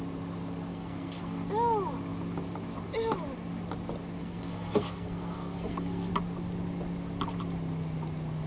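Steady machine hum from a bass boat, with a few light clicks and knocks about halfway through and later.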